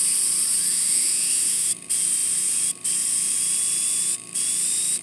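Paasche AB turbo airbrush running on compressed air: a loud air hiss with a thin whine from its air-driven turbine disc. The whine rises in pitch over the first second or so as the disc spins up, then holds steady. The air cuts out briefly three times. The spinning disc shows the turbine working again after its bearing tension was reset.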